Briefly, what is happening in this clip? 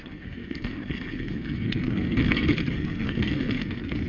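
Custom-built Intense Slopestyle mountain bike descending a dirt forest trail at speed: steady wind rumble on a helmet-mounted action camera, with tyre noise on dirt and frequent clattering knocks as the bike hits bumps.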